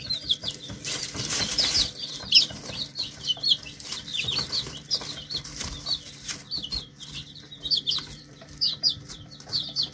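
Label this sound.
chicks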